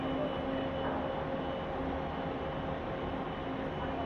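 Steady mechanical hum with several held tones from the machinery of the helicopter destroyer JS Izumo, moored alongside.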